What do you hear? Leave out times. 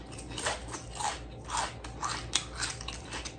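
Crunchy ridged potato chips bitten and chewed close to the microphone.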